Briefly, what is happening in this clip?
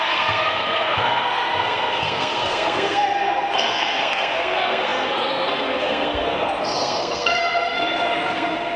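Basketball bouncing on a wooden court during play, with players' voices calling out, echoing in a large sports hall.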